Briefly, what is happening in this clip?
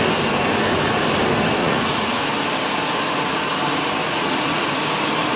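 ASi Autobeam MK3 automatic hand dryer blowing, a steady loud rush of air.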